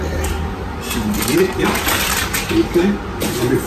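Gloved hands working in a stainless steel mixing bowl: a run of quick clicks and rustles from about a second in, under a man's low, unclear talk.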